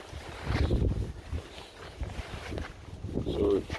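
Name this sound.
wind noise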